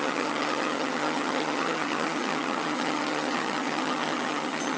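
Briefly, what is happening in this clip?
Heavy CNC vertical mill-turn machine cutting a steel forging.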